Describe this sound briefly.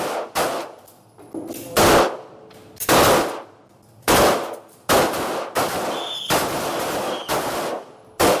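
Rapid-fire 9 mm pistol gunshots from several shooters on a firing line, loud and irregular, sometimes in quick runs, each with an echoing tail.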